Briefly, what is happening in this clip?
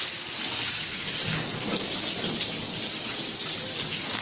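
Garden hose spraying a jet of water onto a car's metal bodywork and windscreen, a steady rush of water splashing on the panels and glass.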